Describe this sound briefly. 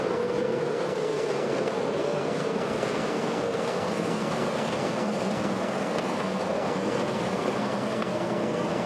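Winged sprint car engines running loud and continuously on a dirt oval. The engine note wavers up and down in pitch over and over.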